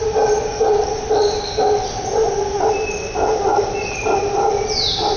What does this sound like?
Soundscapes > Nature
howler monkeys and birds ambience in Corcovado National Park
Soundscape of a birds and howler monkeys in Corcovado National Park of Costa Rica.
jungle, howler, corcovado, monkeys